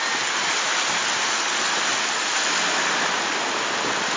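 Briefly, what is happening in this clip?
Steady rush of churning water from the wash along a large cruise ship's hull as it passes close by, mixed with wind.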